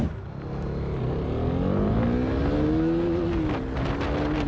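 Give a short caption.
KTM RC390's single-cylinder engine accelerating on the move.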